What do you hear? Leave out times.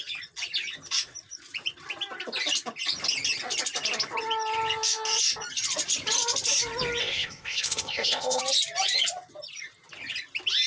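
A group of European goldfinches twittering and chirping in quick, high runs of notes, with short clicks and the odd wingbeat.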